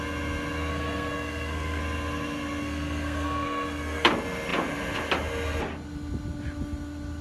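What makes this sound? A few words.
tow truck hydraulics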